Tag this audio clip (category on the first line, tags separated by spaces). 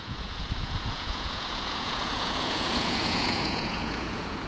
Sound effects > Vehicles
vehicle automobile car